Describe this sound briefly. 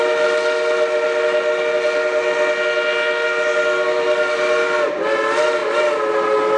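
Shay geared steam locomotive's chime whistle blown in one very long, loud chord, several tones sounding together.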